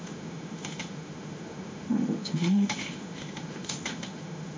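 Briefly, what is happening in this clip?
Hands handling card and paper: a few light taps, clicks and paper rustles as a printed sentiment strip is positioned and pressed onto the card front.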